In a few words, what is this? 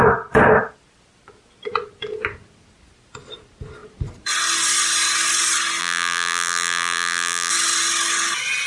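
cordless drill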